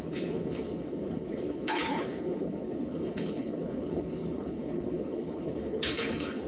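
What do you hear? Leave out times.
Metal clanks of a red-hot steel bar being bent into a scroll with locking pliers in a bench vise: a few sharp knocks.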